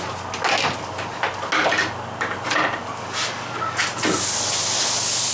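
A stiff fiberglass (Filon) sheet being handled and laid down onto a glued floor: a series of sharp knocks and flexing clatters about once a second. About four and a half seconds in they give way to a steady hiss of hands sweeping across the sheet's surface to press it into the glue.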